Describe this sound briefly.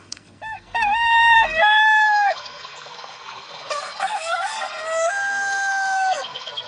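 Roosters crowing: several long crows in turns through the first two-thirds.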